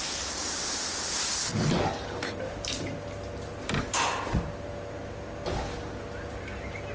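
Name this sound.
running water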